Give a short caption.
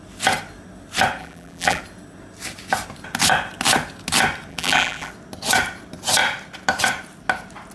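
Chef's knife cutting on a wooden cutting board.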